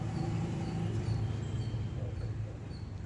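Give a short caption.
Cloth rag rubbing as it wipes out a car's intake manifold opening.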